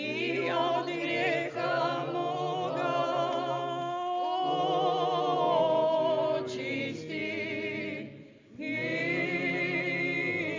Dobrinj, island Krk, Croatia, liturgical singing - voices from vicinity
sung by the town's choir, recorded in the church before the mass